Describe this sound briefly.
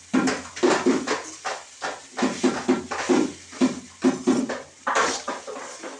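Metal spoon knocking and scraping against an aluminium kadai while stirring fried rice.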